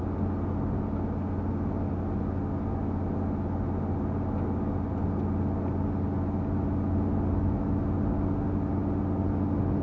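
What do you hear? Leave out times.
Steady engine and tyre noise inside a car cruising at speed on a motorway, with a constant low hum.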